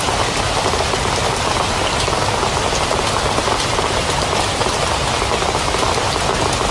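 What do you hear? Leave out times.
Steady rain falling, even and unbroken.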